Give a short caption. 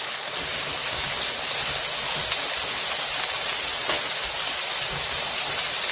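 Hamburger patties and buttered buns frying on an electric flat-top griddle: a steady grease sizzle with faint scattered crackles.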